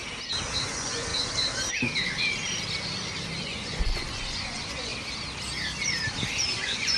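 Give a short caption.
Many birds chirping and calling at once, with short quick notes that overlap and a few louder calls standing out, over a steady outdoor background.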